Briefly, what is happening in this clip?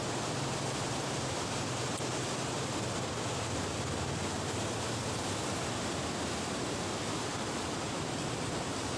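Water rushing out through a dam's opened gates: a steady, unbroken churning rush, like waves.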